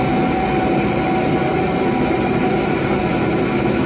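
Dry ice blasting machine and its compressed-air supply running: a steady loud hiss with a low hum.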